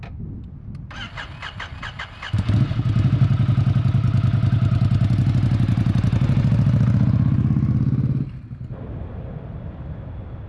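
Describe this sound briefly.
Ducati Scrambler Desert Sled's air-cooled L-twin with a Termignoni exhaust being started.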